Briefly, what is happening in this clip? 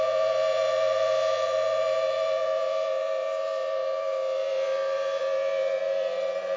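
Federal Signal Thunderbolt 1000T tornado siren sounding a steady alert tone as a chord of two held pitches. The sound swells and fades slowly as the horn rotates.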